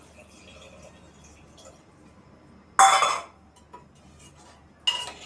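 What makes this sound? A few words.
spoon stirring pot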